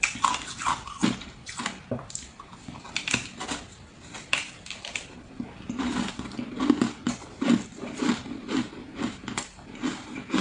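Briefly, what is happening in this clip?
Close-miked crunching and chewing of shaved ice chunks: a fast, irregular run of crisp crunches with wet mouth sounds.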